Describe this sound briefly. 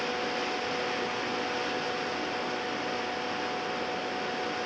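Caterpillar hydraulic excavator running steadily under work, its engine and hydraulics giving a constant hiss with a steady whine of several held tones.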